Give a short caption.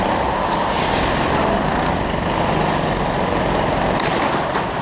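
Go-kart petrol engine running hard, heard from on board, its note rising and falling as the kart accelerates and lifts through the corners. A few brief high squeals cut through now and then.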